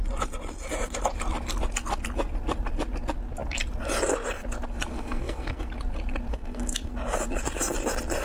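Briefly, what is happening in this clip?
Close-miked eating sounds: wet, clicking chewing of spicy hot-pot food such as lotus-root slices, with chopsticks scraping and rubbing in the plastic tray, over a steady low hum.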